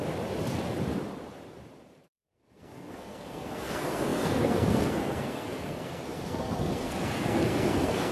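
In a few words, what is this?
wind noise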